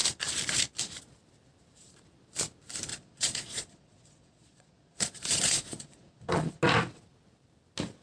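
A deck of tarot cards being shuffled by hand in several short, papery bursts with brief pauses between them.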